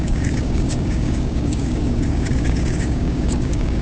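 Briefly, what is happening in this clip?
Steady low background rumble, with scattered faint clicks and light scratching over it.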